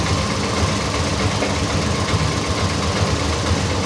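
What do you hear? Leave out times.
Steady low background rumble and hiss with a few faint light ticks.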